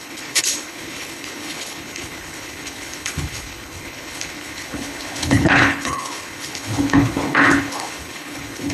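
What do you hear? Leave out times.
Kitchen knife cutting and peeling the rind off raw pumpkin wedges on a wooden chopping board.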